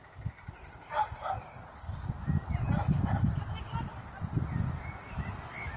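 A dog barking a few times, over low irregular buffeting on the microphone that grows louder about two seconds in.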